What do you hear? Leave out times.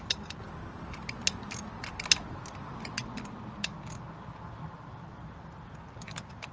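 Ratchet wrench clicking in quick runs as the fuel rail bolts are run back in, with scattered sharp clicks of tools and metal parts.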